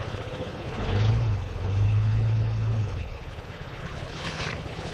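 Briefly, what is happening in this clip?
Honda ADV 150 scooter's single-cylinder engine running at low speed.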